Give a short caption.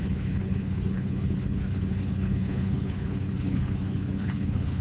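A steady low engine drone.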